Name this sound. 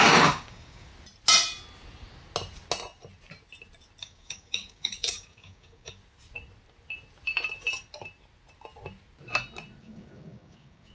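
slide hammer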